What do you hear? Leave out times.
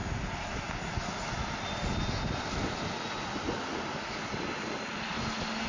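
A fire engine's diesel engine pulls away and fades.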